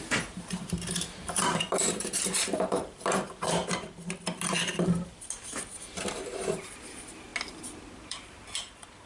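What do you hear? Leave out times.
Metal parts of a hand plane clinking and scraping as it is taken apart: lever cap, plane iron and cap iron handled and set down on a wooden bench.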